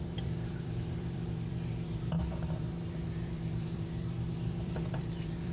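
Steady low hum throughout, with one sharp knock on the glass terrarium about two seconds in and a few faint clicks.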